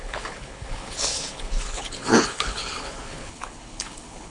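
Small cardboard slider boxes rustling and clicking as they are picked up and opened by hand, with one short, falling vocal sound from the eater about two seconds in.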